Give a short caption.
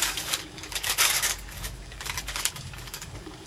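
Paper sticker sheets and a plastic sleeve being handled on a desk: rustling and light taps as the sheets are flipped through and laid down.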